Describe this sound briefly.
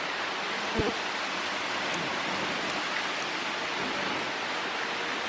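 Fast-flowing river water rushing, a steady even hiss.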